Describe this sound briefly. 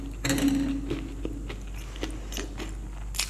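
A person eating crunchy Indian street food close to the microphone: crisp bites and chewing.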